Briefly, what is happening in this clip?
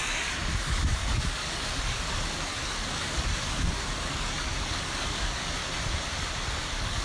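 Heavy downpour: a dense, steady hiss of torrential rain, with irregular low thumps underneath.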